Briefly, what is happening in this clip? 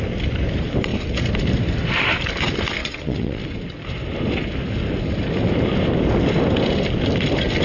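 Mountain bike rolling fast down a dirt forest trail: a steady low rumble of tyres on dirt and wind on the microphone, with scattered clicks and knocks from the bike rattling over bumps.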